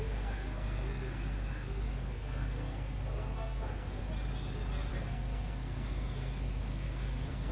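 Motorboat engine running steadily underway, a constant low hum under the rush of water churning in the wake, with faint voices in the background. It cuts off abruptly just before the end.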